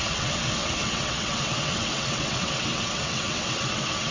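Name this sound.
water tap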